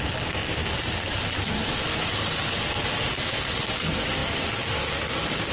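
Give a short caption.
Raw beef burger patties sizzling on a hot kettle-grill grate as they are laid down one after another, with a few sharp clicks.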